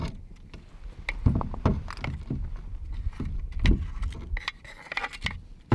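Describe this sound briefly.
Metal tongs and a metal baking tray clinking, knocking and scraping as roasted vegetables and chicken wings are served onto a bamboo plate, in irregular short knocks and scrapes.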